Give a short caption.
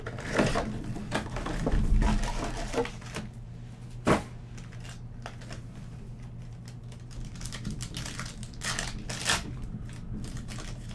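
A cardboard trading-card box being opened and its foil-wrapped card packs handled and torn: irregular crinkling, crackling and clicks.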